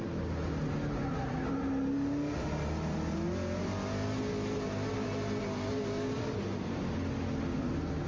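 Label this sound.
race car engine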